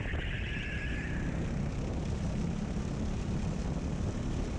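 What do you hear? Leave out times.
Go-kart engine running hard at racing speed, heard on board the kart itself, its note shifting slightly as it accelerates and slows through the turns.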